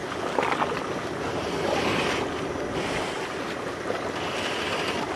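A coast guard patrol boat running fast across the water, its engines and wake heard as a steady rush mixed with sea wash and wind on the microphone.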